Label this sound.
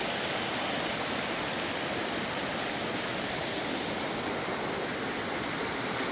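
stream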